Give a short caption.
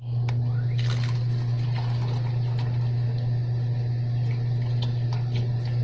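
Tap water running steadily onto cooked spaghetti in a bowl in a kitchen sink, with a strong steady low hum under the splashing.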